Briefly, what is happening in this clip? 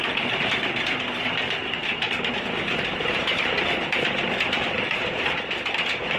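Belt-driven oil expeller and its old engine running: a steady, dense mechanical clatter of fast fine clicks from the turning press, pulleys and flat belts on the line shaft.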